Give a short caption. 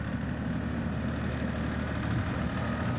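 Diesel engine of a Bobcat S250 skid-steer loader and a small tractor's engine running steadily.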